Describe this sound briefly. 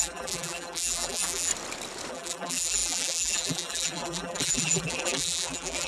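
Metal ice-climbing hardware (carabiners, ice screws and other gear racked on harnesses and slings) jingling in several short irregular bursts as the climbers walk.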